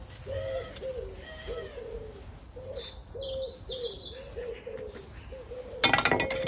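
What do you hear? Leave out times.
Rustling and scraping of compost being dug out of a plastic compost bin's bottom hatch by gloved hands.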